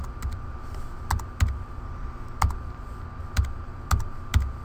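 Typing on a computer keyboard: irregular keystrokes, some close together and some a second or so apart, as a line of code is entered.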